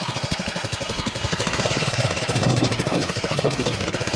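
Motorcycle engine idling with a rapid, even putter.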